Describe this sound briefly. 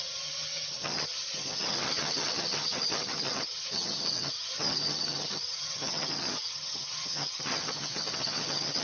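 Handheld angle grinder shaping a wooden knife handle: a steady high motor whine with repeated rasping passes as the disc bears on the wood, its pitch picking up again in the short gaps between passes.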